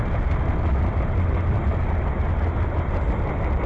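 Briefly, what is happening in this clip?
Freight train of covered hopper cars rolling past close by: a loud, steady rumble of steel wheels on rail, with stretches of rapid clicking as wheels pass over the rail joints.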